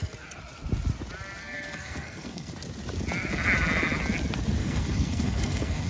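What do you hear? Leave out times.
Zwartbles sheep bleating, about six short quavering calls.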